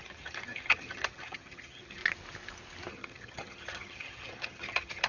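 Cats crunching dry kibble: faint, irregular crunches and clicks as they chew.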